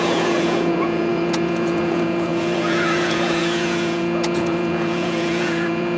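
Small electric utility cart's motor whining steadily as it is manoeuvred back and forth, with a few rising and falling squeals. It starts and cuts off suddenly.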